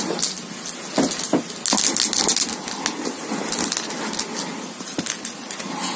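Fabric rustling and crinkling as a hand rubs and scratches over a bedspread, in short strokes, with the loudest cluster of rustles about two seconds in.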